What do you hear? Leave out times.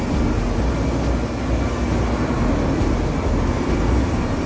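Handheld electric rotary polisher running steadily with its round pad buffing car paint: a constant motor whine over the rushing of the pad.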